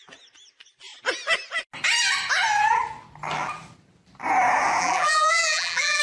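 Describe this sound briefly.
A puppy yapping and howling.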